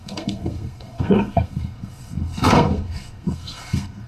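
A few short rubbing and scraping sounds with light knocks as things are handled around a wet stone grinding slab, the loudest about two and a half seconds in.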